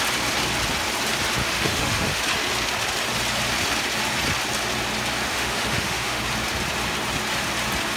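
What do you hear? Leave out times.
Schwing Stetter SLM 4000 self-loading concrete mixer's diesel engine running steadily, with a continuous hiss and rattle over it.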